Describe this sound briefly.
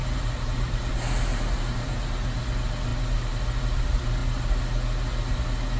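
Steady low rumbling hum of an ambient background noise bed.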